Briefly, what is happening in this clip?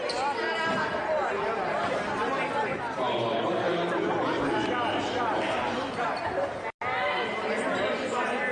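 Many people talking at once in a school gymnasium, a steady babble of spectators' and players' voices with no single voice standing out.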